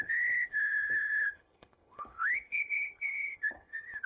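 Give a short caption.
A man whistling a tune.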